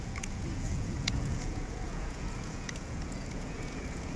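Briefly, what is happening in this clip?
Light rain falling, with scattered raindrops tapping sharply on umbrellas close by, over a low steady rumble.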